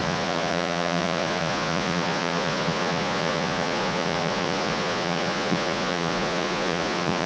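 Waterfall with plenty of water running over it, pouring into a pool: a steady rushing of falling water. A single faint tap sounds about five and a half seconds in.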